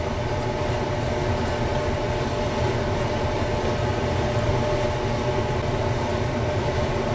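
A steady mechanical hum with a couple of faint steady tones in it, unchanging throughout.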